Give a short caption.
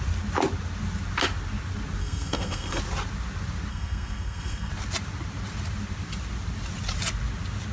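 Hands pressing and kneading a lump of homemade glue slime.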